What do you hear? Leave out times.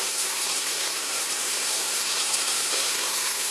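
Pork roast searing in very hot oil in a cast iron skillet.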